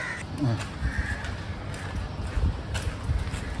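Two short, high calls of a bird, crow-like caws, near the start and about a second in, over a quiet open-air background.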